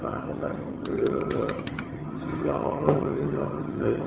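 Buttons on an e-cigarette box mod clicking: a quick run of about six clicks a second or so in, under a man's low talking, with one louder knock near the end.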